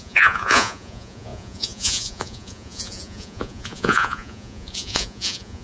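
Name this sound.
plastic toy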